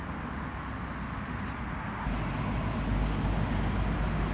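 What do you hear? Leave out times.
Steady road traffic noise from a busy roundabout.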